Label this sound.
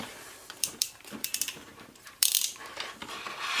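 wire stripper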